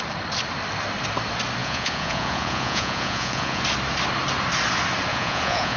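Tennis balls being hit by rackets and bouncing on a hard court during a rally: a string of sharp pops, the loudest about three and a half seconds in, over a steady low hum.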